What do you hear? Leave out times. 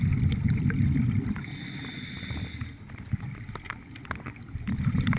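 Scuba diver breathing underwater through a regulator.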